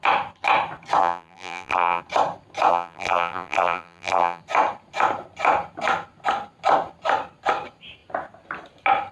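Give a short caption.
Kitchen knife chopping fresh taro leaf stalks on a wooden cutting board.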